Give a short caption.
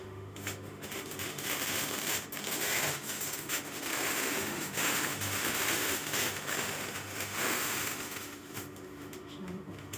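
Cloth and plastic packaging rustling in irregular bursts as sarees are unfolded and handled, with light clinks, over a steady low hum.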